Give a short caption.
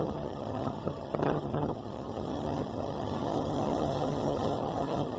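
Passenger train running along the track, heard from an open door, with the steady rumble and clatter of wheels on rails and wind rushing past the microphone.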